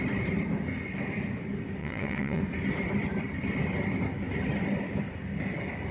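Long freight train of tank wagons rolling steadily past close by: a continuous rumble of wagon wheels on the rails with a high, steady whine running through it.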